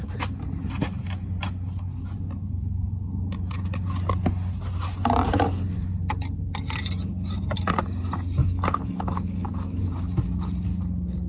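Scrapes and clicks of hands working the dipstick and filler at an ATV's oil fill, with the loudest clatter about five seconds in. A steady low hum sits underneath.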